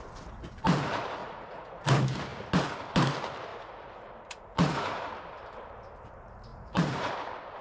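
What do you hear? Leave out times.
Springfield M1A SOCOM 16 semi-automatic rifle firing 7.62x51 rounds, about nine shots at an uneven pace, two of them nearly back to back, each trailing off in a long echo.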